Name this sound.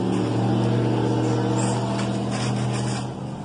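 engine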